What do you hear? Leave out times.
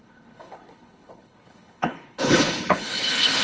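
A few faint taps and handling knocks.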